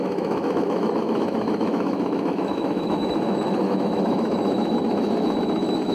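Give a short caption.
A 3 HP high-speed chaff cutter running and chopping dry straw: a steady, fast mechanical clatter, with a thin high whine over it.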